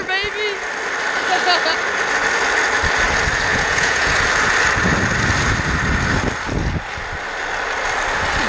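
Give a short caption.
Office chair casters rolling fast over asphalt while the chair is towed behind a golf cart: a loud, steady rolling noise.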